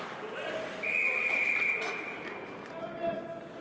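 Ice hockey referee's whistle blown once, a single steady high blast of about a second starting about a second in, stopping play, with voices around it.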